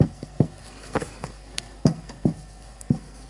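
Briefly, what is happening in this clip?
Dry-erase marker writing on a whiteboard.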